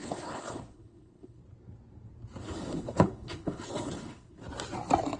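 Cardboard model-kit box being handled and slid over a wooden tabletop: rustling scrapes in two spells with a brief pause between, and a couple of sharp taps as the box is set down or knocked.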